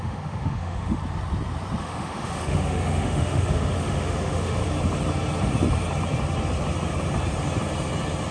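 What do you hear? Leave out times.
Heavy diesel engines of dump trucks and bulldozers running in a steady low drone.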